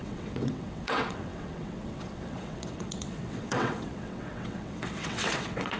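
Small plastic Lego pieces being pressed onto a Lego plate: two sharp snap-clicks about two and a half seconds apart, then a spell of fainter clicking and rubbing near the end.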